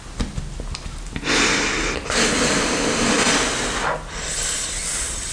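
A person breathing heavily, in three long, noisy breaths starting about one and a half seconds in. There is a faint click just before that.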